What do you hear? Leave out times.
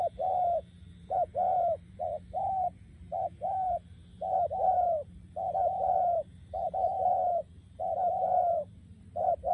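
Spotted dove cooing.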